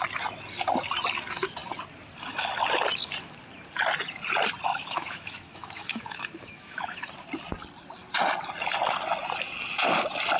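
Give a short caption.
Shallow water splashing and sloshing as a person wades through a flooded field and thrusts a bamboo polo fish trap down into the water.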